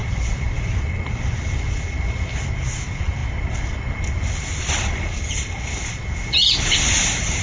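Nylon fabric of a pop-up tent rustling and swishing as it is twisted and folded down, over a steady low wind rumble. Near the end a short high chirp stands out, followed by a louder swish of the fabric.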